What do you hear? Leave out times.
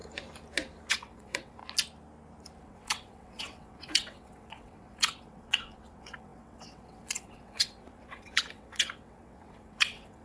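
Close-up chewing of rice and fried fish eaten by hand.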